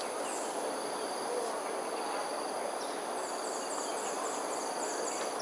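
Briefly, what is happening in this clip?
Steady outdoor ambience: an insect chorus holding several high, steady tones over a low, even background hum. A few brief high bird calls cut in.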